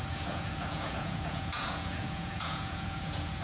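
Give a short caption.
Steady low rumble of kitchen fans and ventilation with a faint constant hum above it, broken by a few sharp clatters of utensils and dishes on the counters.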